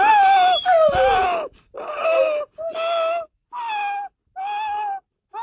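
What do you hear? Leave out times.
Young Rottweiler howl-singing.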